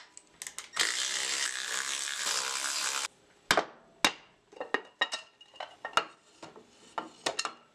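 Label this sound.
power tool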